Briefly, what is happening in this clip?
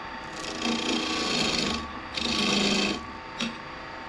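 Curved skew chisel cutting a spinning oak spindle on a wood lathe.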